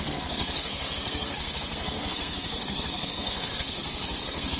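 Homemade engine-driven circular sawmill running steadily: the engine keeps up a fast even beat, with a strong steady high-pitched noise above it.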